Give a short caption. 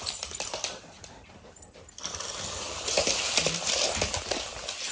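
A dog's claws clicking and tapping on a laminate floor as it steps around.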